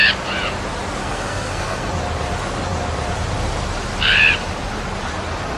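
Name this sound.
crow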